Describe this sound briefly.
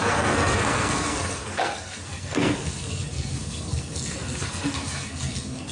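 Kitchen tap running into a sink while soaked black beans are rinsed in a plastic colander, with water splashing through the beans.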